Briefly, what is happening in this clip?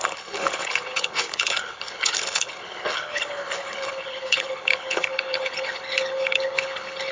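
Close handling of thin leather strips: rustling and scratching as they are rubbed, bent and pulled between the fingers, with scattered sharp clicks and taps.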